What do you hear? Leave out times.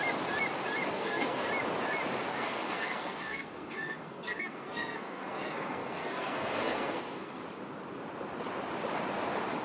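Sea waves breaking and washing up a sandy beach.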